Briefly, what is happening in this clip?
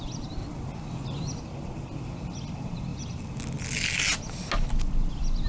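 Rhythmic rubbing of a wet sanding pad worked back and forth over a plastic motorcycle windscreen.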